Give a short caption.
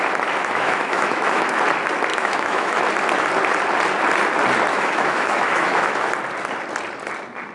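Audience applauding.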